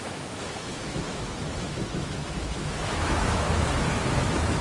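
Sea surf: a steady wash of waves that swells louder about halfway through as a wave breaks and rushes in.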